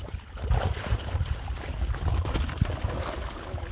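Fish thrashing in shallow water trapped inside a mesh net, a dense patter of small splashes, over a steady low rumble.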